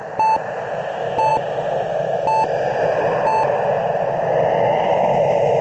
cue1-hospital
heart, hospital